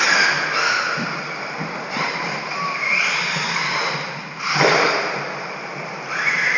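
Radio-controlled stadium truck's motor whining, its pitch rising and falling repeatedly as the truck accelerates and slows around the track, with a loud swell about four and a half seconds in.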